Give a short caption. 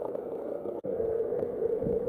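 Highland stream water rushing over rocks, recorded with the camera underwater: a dull, muffled, steady rush.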